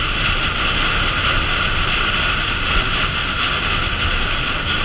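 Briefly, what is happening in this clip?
Steady hiss of heavy rain beating on a Citroën Jumper van's windscreen and roof at motorway speed, mixed with tyre spray from the flooded road, heard from inside the cab.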